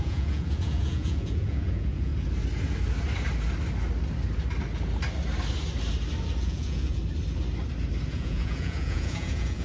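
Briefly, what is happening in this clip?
Ethanol tank cars of a freight train rolling past: a steady low rumble of steel wheels on rail, with clicking and clatter as the wheels pass over rail joints.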